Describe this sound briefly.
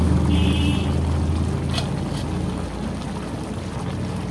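Steady rushing sound of an LPG gas stove burner under a pot of curry on a middle flame.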